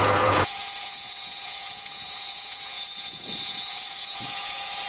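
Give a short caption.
Small bandsaw cutting through mild steel bar stock, the blade running steadily in the cut. The sound changes abruptly several times, with a steady tone over the cutting noise.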